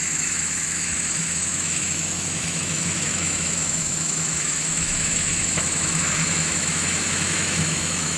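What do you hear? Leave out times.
An engine running steadily at idle, a low even hum, with a steady high-pitched insect drone over it.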